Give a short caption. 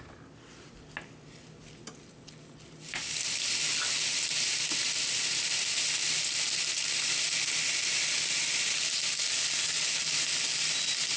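Chopped pork belly with minced garlic sizzling in a hot oiled nonstick frying pan while being stirred with a wooden spoon. A few light knocks come first.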